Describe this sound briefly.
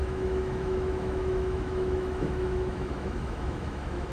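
Yurikamome 7500-series rubber-tyred automated guideway train running.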